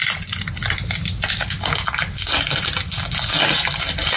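A foil Pokémon booster-pack wrapper being torn open and crinkled by hand, a quick string of crackles and rips.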